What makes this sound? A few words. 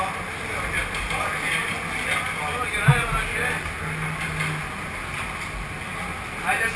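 voices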